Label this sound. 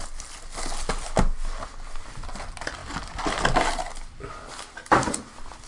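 card pack wrapper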